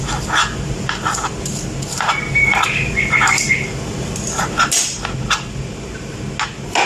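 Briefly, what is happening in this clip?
Kitchen knife slicing pickled gherkins on a plastic cutting board.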